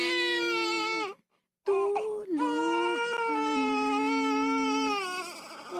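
A baby crying in long, drawn-out wails, breaking off briefly for breath about a second in, then wailing again with the pitch stepping down in later cries.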